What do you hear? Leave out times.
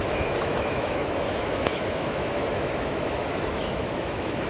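Steady outdoor background noise with a few sharp clicks and faint short high chirps, as otters splash and feed in the river shallows at the bank.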